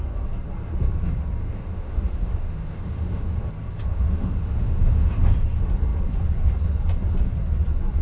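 Sapporo streetcar running along its street track, a steady low rumble of motors and wheels on the rails heard from inside the front of the car, with a few faint clicks.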